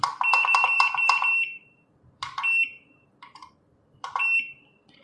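SkyRC IMAX B6 V2 charger's key beep sounding as its buttons are pressed. First comes one long high beep with rapid ticking for about a second and a half, then three short high beeps roughly a second or two apart.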